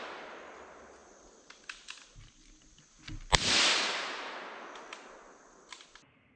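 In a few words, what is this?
rifle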